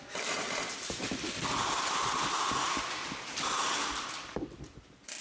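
A player breathing hard close to the microphone, with two long breaths, then a click and a short, sharp knock near the end.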